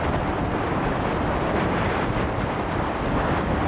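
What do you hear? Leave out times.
Heavy wind rushing over the microphone of a Yamaha XT-225 motorcycle at highway speed, with its single-cylinder four-stroke engine running steadily beneath the wind.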